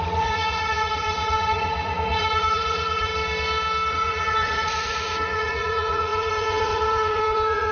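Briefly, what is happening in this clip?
EMD SD40 diesel locomotive approaching a grade crossing, its 16-cylinder two-stroke diesel running with a steady low throb.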